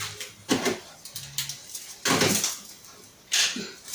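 A few short clacks and rustles of paper and small objects being handled, the loudest a sharp clack about three and a half seconds in.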